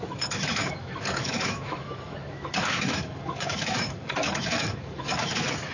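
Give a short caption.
Wire-cut biscuit machine running, cutting mango biscuit dough into rounds onto a metal tray, with a fast, uneven run of metallic clicks and clacks.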